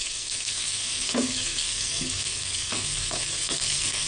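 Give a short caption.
Sliced onions and ginger-garlic paste sizzling in hot oil in a kadai, a steady hiss, with a wooden spatula stirring and scraping through them in a few short strokes.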